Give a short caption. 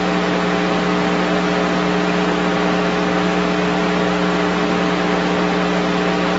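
Steady electrical mains hum: a low, unchanging tone with a stack of evenly spaced overtones over faint hiss, with no other sound.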